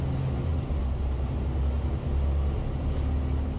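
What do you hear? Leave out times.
Scania bus diesel engine heard loudly from the rear saloon, working hard as the bus drives: a deep, strong engine note that builds, eases and builds again several times as it accelerates, with the pitch gliding up and down.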